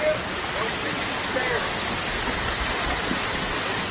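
A small waterfall splashing steadily over rocks into a pond, giving a constant rushing hiss.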